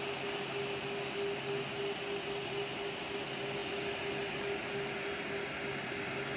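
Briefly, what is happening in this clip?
Boeing 747 freighter's jet engines running at low taxi power close by as it rolls slowly past. A steady, loud rushing sound with a high whine and a lower hum held throughout.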